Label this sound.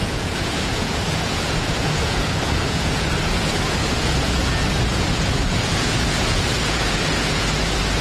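wind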